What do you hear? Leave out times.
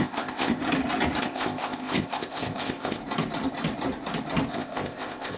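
1891 Singer treadle sewing machine stitching.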